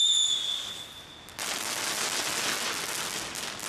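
Small category 1 ground fireworks burning on paving: a high whistle that falls slightly in pitch and dies away about one and a half seconds in, then a hissing spray of sparks with a few crackles near the end.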